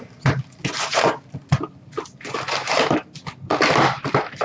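Upper Deck SP Authentic hockey card box being opened by hand: cardboard and foil card packs rustling and crinkling in short irregular bursts, with a louder tearing crackle about four seconds in.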